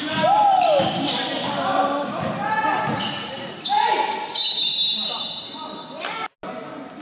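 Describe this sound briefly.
A basketball bouncing on a gym's hardwood floor during play, with players and spectators shouting, all echoing in the gym.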